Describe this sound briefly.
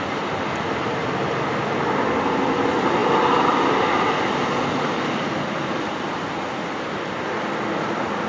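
A car passing on the road.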